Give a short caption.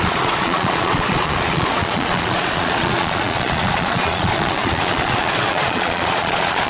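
Steady flowing floodwater, heard as an even rushing hiss.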